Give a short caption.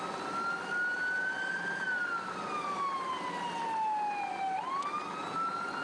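Siren on a firefighter's own vehicle sounding a steady wail.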